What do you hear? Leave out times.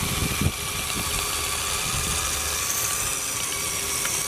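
Electric drive motor and gearbox of an Axial SCX10 Honcho RC crawler on Evo Predator tracks whining under load as it climbs a dirt hill, the pitch slowly rising and falling with throttle. There are a few low thumps along the way.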